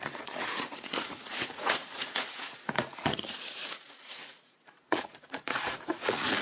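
Cardboard box being opened and handled: crinkling, scraping rustle with scattered sharp clicks and knocks, easing off about four seconds in and picking up again about a second later.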